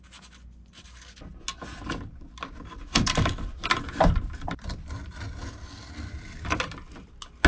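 Sheathed electrical cable being pulled and pushed through a plastic electrical box and along wooden studs: irregular rubbing and scraping of cable sheathing on plastic and wood. A single sharp knock comes near the end.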